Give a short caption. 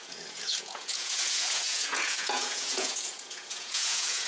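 A large knife carving a whole smoked chicken on a wooden cutting board: irregular crackling and scraping as the blade cuts through the crisp skin and meat.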